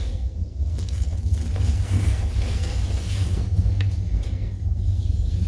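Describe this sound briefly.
Sema traction elevator car travelling: a steady low rumble from the ride.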